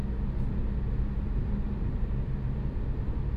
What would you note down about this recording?
In a railway carriage, from Linnei Station toShiliu Station